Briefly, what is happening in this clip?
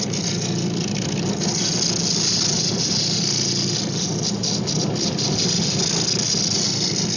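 Shoe finishing machine's motor running loudly, its sanding wheel grinding against a boot's rubber sole to strip off the old glue. A steady low hum runs throughout, and a grinding hiss swells in stretches each time the sole is pressed to the wheel.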